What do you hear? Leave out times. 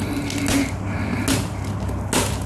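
Fingernails picking at the plastic shrink-wrap on a cardboard vape kit box, giving four short sharp crackling clicks, over a low steady hum.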